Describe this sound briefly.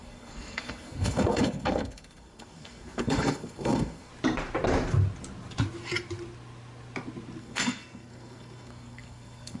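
Kitchen clatter of a mug and containers being handled and set on a stone counter, over a low steady hum.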